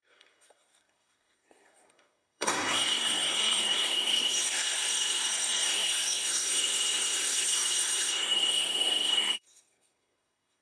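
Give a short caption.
Table saw running and cutting wood, a steady loud noise with a high-pitched whine.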